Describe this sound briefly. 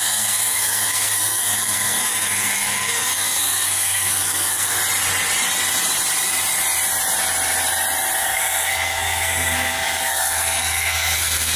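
Pressure washer running steadily, a motor whine under the hiss of an MJJC foam cannon spraying snow foam onto a car.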